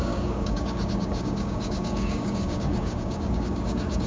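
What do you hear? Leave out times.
Felt-tip scented marker scratching on paper, coloring in a picture.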